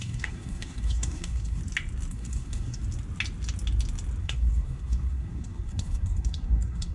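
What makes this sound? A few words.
water spray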